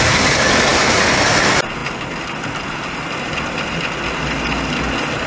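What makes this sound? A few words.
model train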